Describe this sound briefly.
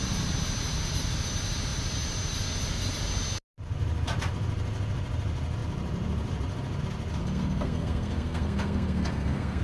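A motor running steadily in a motorcycle workshop with a low rumble.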